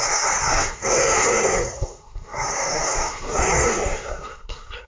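Breathing close to the microphone: a few noisy breaths, the strongest about half a second in, with a brief dead dropout just before the end.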